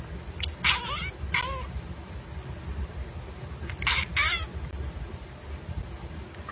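A long-haired ginger cat meowing softly: about five short meows spaced a second or two apart, two of them close together near the middle.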